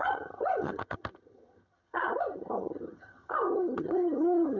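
Small dogs barking and yipping in play: a string of short, high barks with a brief pause partway. A few sharp clicks come about a second in, and wavering, whiny barks follow near the end.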